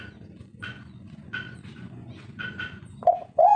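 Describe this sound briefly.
Spotted dove cooing in its three-note 'kuk 3' style.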